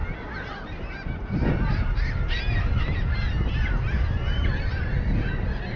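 Many birds calling at once, a dense run of short overlapping calls, with wind rumbling on the microphone.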